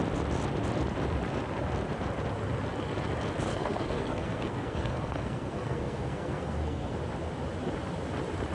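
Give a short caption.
Steady rush of wind and road noise from riding through city traffic, with the surrounding cars and motorcycles blended into it.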